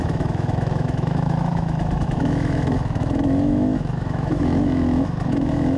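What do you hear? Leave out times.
Motorcycle engine running steadily under way, its pitch swelling and easing now and then with the throttle, over a continuous rush of wind noise.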